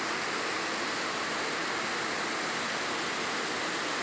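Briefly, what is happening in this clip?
Heavy rain pouring down in a steady, loud, even hiss.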